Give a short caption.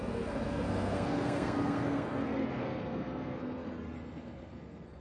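A motor vehicle passing on the street.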